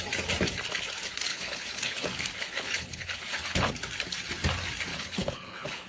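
A peeled watermelon being bitten, crushed and torn apart at speed by mouth and hands: wet squelching, slurping and splattering, with pulp and juice spattering onto a metal tray. A few sharper wet smacks stand out, at the start and around three and a half seconds in.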